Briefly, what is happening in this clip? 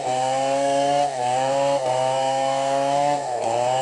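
Two-stroke chainsaw cutting through a felled log.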